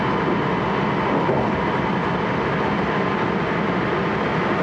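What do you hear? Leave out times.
Running sound inside a JR West 223 series 1000 motor car.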